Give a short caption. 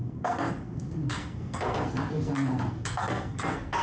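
Table tennis ball in a rally, clicking off the paddles and the table in quick succession. The clicks come in two spells.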